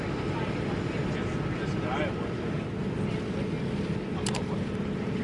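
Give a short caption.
Steady roar of an airliner cabin in flight, the even rush of air and engines heard from a seat, with faint voices over it.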